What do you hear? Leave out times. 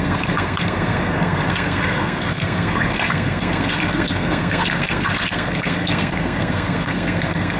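Water dripping, trickling and splashing as a slab of raw pork is rubbed and lifted in an aluminium basin of water, in irregular clusters of small splashes and drips.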